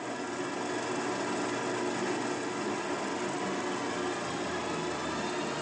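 Film projector running: a steady motor whir with a fast mechanical rattle of film feeding through it.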